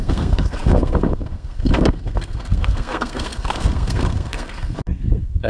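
Mountain bike clattering and rattling over a rocky trail, with rough wind noise on the camera microphone; it cuts off suddenly about four and a half seconds in.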